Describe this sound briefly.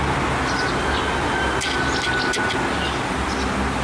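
Outdoor ambience.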